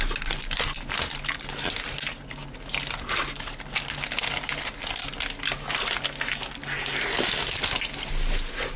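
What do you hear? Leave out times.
Close-miked chewing and biting of McDonald's Signature burgers, with the paper wrappers crinkling now and then. Many small irregular clicks over a faint steady hum.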